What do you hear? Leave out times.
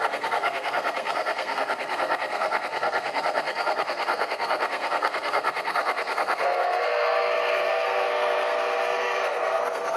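Onboard sound system of an MTH Premier O-gauge Climax geared steam locomotive model playing rapid steam chuffing as it runs.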